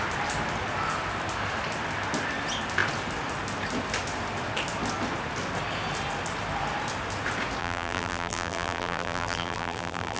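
Steady rain falling on leaves and surfaces, with sharp drips now and then. A few short sparrow chirps come through faintly.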